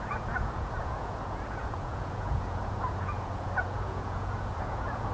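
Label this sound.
bird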